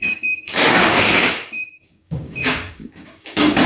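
Control-panel key beeps from a computerised embroidery machine as its speed buttons are pressed to raise the stitching speed: three short high beeps in quick succession, then one more. A loud burst of rushing noise comes between them, about a second in.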